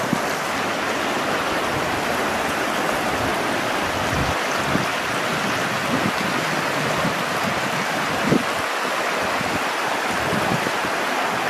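Shallow, rocky mountain river rushing steadily over stones and boulders in a strong current.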